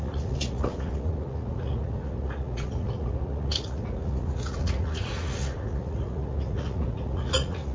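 A few light clicks of a metal fork against a salad bowl, then crunchy chewing of a mouthful of salad leaves, with a steady low hum underneath.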